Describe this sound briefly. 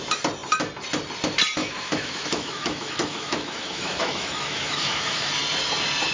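Blacksmith's forge work.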